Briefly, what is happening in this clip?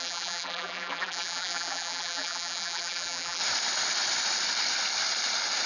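Water gushing from a pipe over the edge of a black plastic pond liner and splashing down onto it: a steady rushing hiss.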